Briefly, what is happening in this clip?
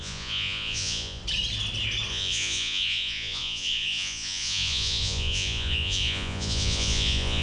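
A flock of budgerigars chattering and chirping continuously, many birds at once, over a low rumble.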